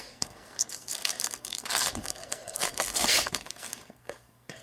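Foil wrapper of a 2010 Topps Unrivaled football card pack being crinkled and torn open, in irregular rustling bursts that are loudest about two seconds and three and a half seconds in.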